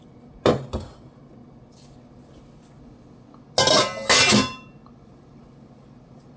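A stainless steel mixing bowl set down on the counter with two short knocks about half a second in. Near three and a half seconds in, its stainless steel lid is laid on top: a rattle of metal-on-metal clinks with a brief ring.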